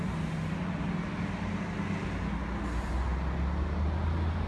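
Steady road-traffic noise with a low engine hum running under it.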